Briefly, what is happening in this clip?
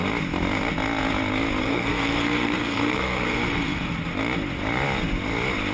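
Motocross bikes racing round a dirt scramble course, their engines revving up and down as they go through the gears and corners.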